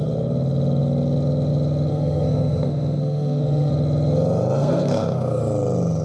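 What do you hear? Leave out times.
Subaru Impreza WRX's turbocharged 2.0-litre flat-four engine running through a Vortex aftermarket exhaust, heard at the tailpipe.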